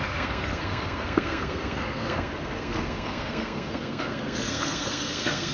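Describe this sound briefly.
Steam train hauled by Danish locomotive No. 563 rolling slowly past, growing louder as it nears, with sharp irregular clacks of the wheels crossing rail joints.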